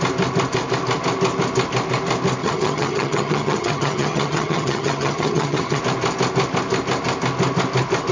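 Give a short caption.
CNY computerized embroidery machine stitching out a design: the needle bar runs a fast, even rhythm of stitches as the hoop carriage moves the fabric.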